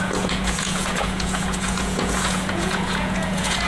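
Soft rustles and small taps of a sheet of paper being laid flat on a notebook, mostly in the first second or so, over a faint steady hum.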